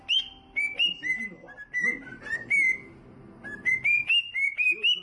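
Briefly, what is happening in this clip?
Lutino cockatiel whistling a tune: a quick run of short whistled notes that slide up and down in pitch.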